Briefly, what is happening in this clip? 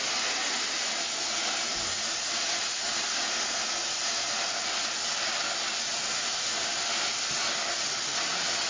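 A forge running with a steady, even rushing hiss.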